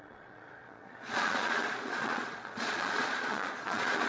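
Rustling and crinkling of trading-card packaging being handled close to the microphone as a new box of cards is opened, starting about a second in and coming in uneven surges.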